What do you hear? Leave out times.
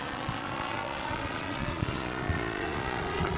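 Distant RC model airplane's Magnum .53 four-stroke glow engine running in flight, a steady drone whose pitch rises slowly.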